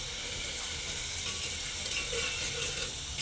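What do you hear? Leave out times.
Onion-tomato masala sizzling steadily in an aluminium pressure cooker.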